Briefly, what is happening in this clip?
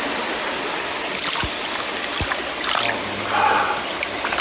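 Shallow creek water splashing and sloshing as hands rinse and hold a rainbow trout in it. There are a few sharp splashes over the steady running of the stream.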